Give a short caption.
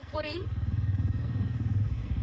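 Motorcycle riding along, a steady low engine rumble mixed with wind on the microphone.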